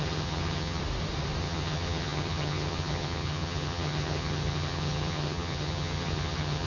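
Steady flight-deck noise of an Airbus A319 in flight on approach: an even rush of air with a low rumble underneath and a faint high whine held throughout.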